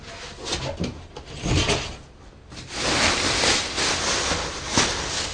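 Cardboard carton scraping and knocking as it is slid up off a mini fridge, then a louder stretch of plastic bag rustling and crinkling, about two and a half seconds in, as the wrap is pulled off the fridge.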